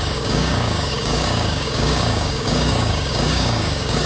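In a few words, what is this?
tiller engine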